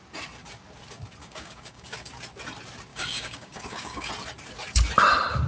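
Rain pattering on a tin roof: a steady, crackly hiss of many small drop impacts. A dull thump comes just before the end.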